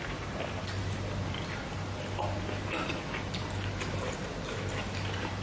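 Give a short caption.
Close-up chewing and mouth sounds of a person eating roast pork (BPK) in a blood-and-chili sauce by hand, with many small irregular clicks throughout.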